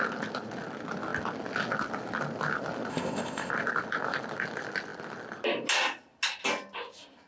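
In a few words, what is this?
suitcase, door latch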